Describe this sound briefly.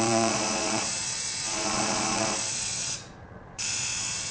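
Coil tattoo machine buzzing steadily as it needles rawhide.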